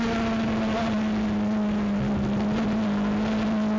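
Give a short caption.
Formula Ford race car engine at full throttle, picked up by the car's own onboard camera over wind and road noise.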